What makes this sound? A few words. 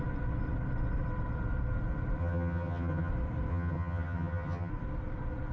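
drone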